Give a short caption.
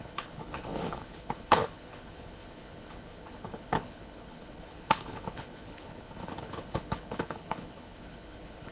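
Scattered light clicks and taps.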